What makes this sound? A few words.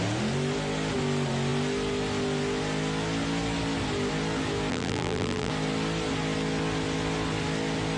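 car engine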